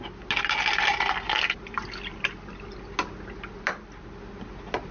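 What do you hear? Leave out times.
Milk poured from a carton into a glass of ice, with sharp clinks of ice against the glass.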